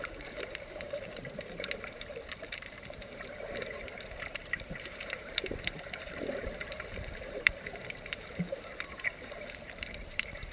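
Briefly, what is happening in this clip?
Muffled underwater sound heard through a GoPro's waterproof housing.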